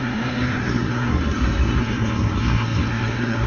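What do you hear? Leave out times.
Mahindra Arjun 605 tractor's diesel engine running steadily under load as it pulls a 17-tine cultivator through the field.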